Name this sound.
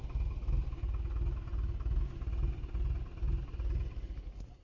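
engine, hoe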